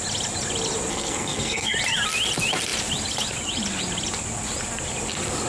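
Forest ambience: a steady high-pitched insect drone with birds chirping over and over. About two seconds in, a brief flurry of bird calls comes with a few sharp snaps.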